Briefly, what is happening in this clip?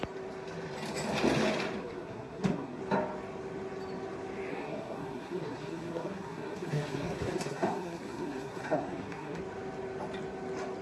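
Wooden chopsticks clicking and knocking against a ceramic rice bowl and plate now and then, over a steady background hum.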